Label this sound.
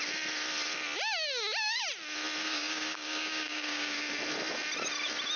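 chainsaw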